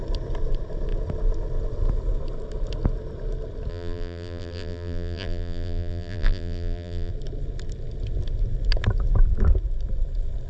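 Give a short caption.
Underwater sound of a shallow reef picked up by the camera.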